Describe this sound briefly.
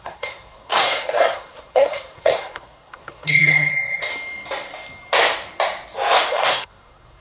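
A hard plastic cat toy clattering, knocking and scraping on a hard floor as a cat bats, drags and bites it, in irregular clusters of knocks with short pauses between.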